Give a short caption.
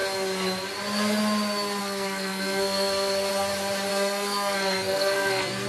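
Handheld electric random orbital sander running against the willow blade of a cricket bat, a steady motor whine whose pitch wavers slightly as the work goes on.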